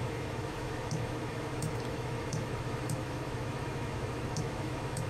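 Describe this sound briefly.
Computer mouse buttons clicking, about eight or nine short, sharp clicks at irregular intervals as a 3D light's position gizmo is clicked and dragged, over a faint steady hum.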